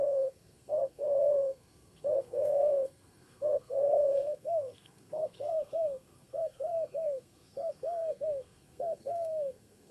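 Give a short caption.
Spotted dove cooing a long series of low coos.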